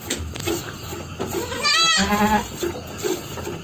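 Etawa dairy goat bleating once, about two seconds in: a single loud, wavering cry lasting under a second.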